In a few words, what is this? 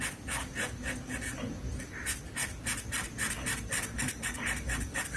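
crayon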